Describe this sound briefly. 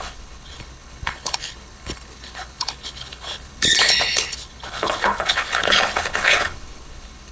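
Gloved hands handling a smartphone's cardboard box and inserts and lifting a plastic wall charger out of its tray. There are scattered clicks and taps and several rustling scrapes.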